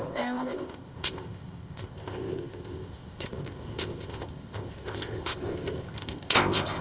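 A dove cooing faintly, a series of low soft coos, with a few light clicks. Near the end there is a brief, louder rushing noise lasting about a second.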